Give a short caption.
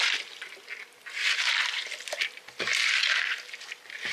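Hand mixing and squeezing shredded red cabbage and carrot in a bowl for a ferment.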